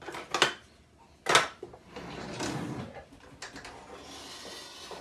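Glass mixing bowl knocking against a glass casserole dish as the chicken mixture is tipped out: two sharp clinks about a second apart, the second louder, then a softer stretch of the mixture sliding and scraping out of the bowl.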